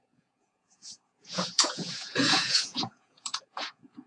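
Clicking and rustling at a computer, keyboard or mouse handled close to the microphone: a rustling burst about one and a half seconds in, then a few sharp separate clicks near the end.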